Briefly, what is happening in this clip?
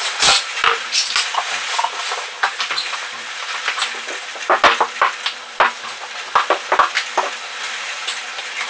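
Irregular workshop clatter: sharp clicks and knocks from tools, screws and MDF boards being handled and set down.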